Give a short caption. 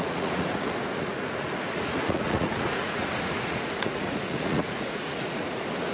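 Breaking ocean surf mixed with strong wind buffeting the microphone: a steady, dense rushing noise.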